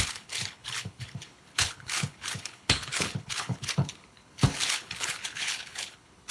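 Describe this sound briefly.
Parchment paper crinkling and rustling as a wooden rolling pin is worked back and forth over it, rolling a ground-chicken crust mixture flat between two sheets, with several sharp knocks among the rustling.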